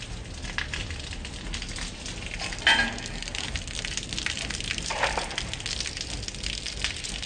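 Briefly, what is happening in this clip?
Steady pattering and crackling of water dripping in a drenched, bomb-damaged workshop.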